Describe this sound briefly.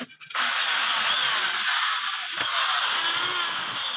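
Electric drill boring holes through a PVC door frame against a concrete wall. It runs in repeated bursts, its whine rising as it spins up and falling as it slows.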